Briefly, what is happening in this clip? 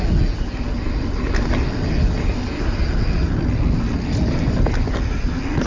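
Mountain bike rolling fast over a dirt singletrack: steady tyre noise with many small knocks and rattles from the bike over bumps and roots, and wind rumbling on the microphone.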